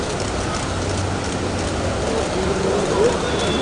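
Street ambience: indistinct voices of people milling about over a steady low hum of traffic.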